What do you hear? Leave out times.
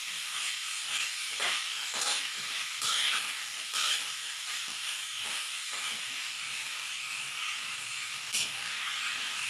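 Eggplant and okra sizzling in a wok while a metal spoon stirs them, scraping and knocking against the pan at irregular moments over a steady frying hiss.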